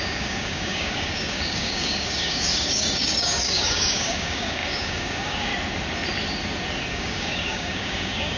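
Woodland outdoor ambience with faint, distant voices of a walking group. A short run of high bird-like chirps comes about two and a half seconds in, and a single high note comes near the end.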